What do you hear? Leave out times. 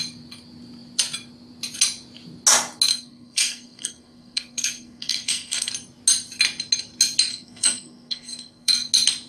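Steel parts of a Honda CD front fork (tubes, springs, small fittings) clinking and clanking as they are handled and set down in a metal pan.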